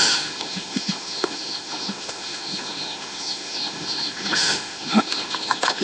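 Many small birds chirping in quick, short, falling notes, with two brief swells of rustling noise and a run of sharp snaps and clicks near the end, which are the loudest sounds.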